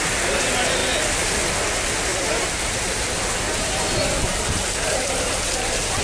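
Heavy monsoon rain falling steadily and pouring off a roof edge.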